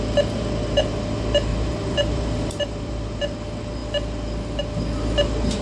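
Veterinary anesthesia monitor beeping in time with the anesthetized dog's pulse: short beeps of one steady pitch, about 100 a minute, over a low room hum.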